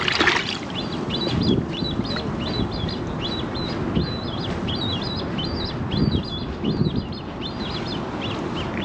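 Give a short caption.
Wind and water lapping at the waterside, with knocks and clicks of fishing tackle being handled.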